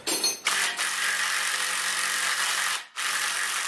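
Impact wrench hammering on a rear axle spindle nut to break it loose. It starts about half a second in, after a few knocks, and runs steadily in two long bursts with a short pause a little after two and a half seconds in.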